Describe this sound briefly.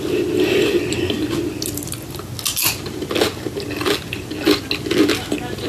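A person biting and chewing mouthfuls of loaded nachos close to the microphone, with many short, sharp crunches of the tortilla chips.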